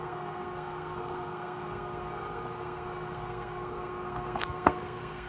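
Microwave oven running with a steady hum, the popcorn just started heating and not yet popping. About four and a half seconds in come a few short knocks, the phone being handled.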